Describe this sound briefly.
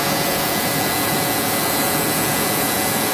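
Cast film extrusion line running: a steady, even hiss of air with a few thin, steady whines from its motors and blowers.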